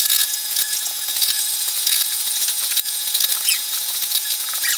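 Vertical slow (masticating) juicer running, its auger crushing fibrous celery stalks: many small crackles and clicks over a faint steady motor whine.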